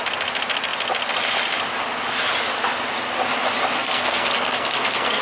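EF60 electric locomotive hauling a train of blue passenger coaches, approaching and running past with wheels rolling on the rails. A rapid, even high ticking runs through it for the first couple of seconds and again near the end.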